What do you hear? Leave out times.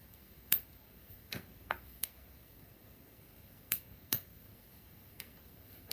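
K'nex plastic connectors and rods being snapped together by hand: about ten short, sharp plastic clicks at irregular intervals, with near silence between them.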